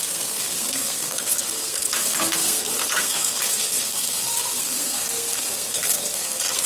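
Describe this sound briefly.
Garlic fried rice with egg sizzling on a steel teppanyaki griddle while metal spatulas chop, scrape and turn it, with frequent sharp clicks of the spatula edges on the hot plate over a steady sizzle.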